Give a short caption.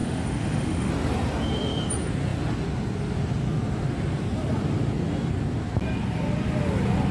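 Busy city street traffic: car and motorbike engines running steadily in passing traffic, with several short high-pitched toots scattered through.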